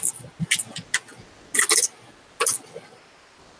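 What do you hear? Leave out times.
Chewing gum package being handled and opened by hand: a string of sharp, irregular clicks and crinkles.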